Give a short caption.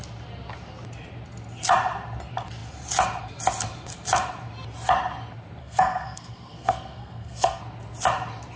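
Kitchen knife chopping leek on a wooden cutting board.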